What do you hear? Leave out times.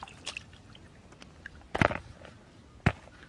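Water sloshing and trickling as fish are rinsed in a woven bamboo basket dipped in shallow river water, in irregular splashes that are busiest mid-way.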